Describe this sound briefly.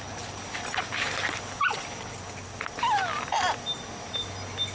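A dog whimpering and yipping in short, scattered cries, a couple of the whines falling in pitch.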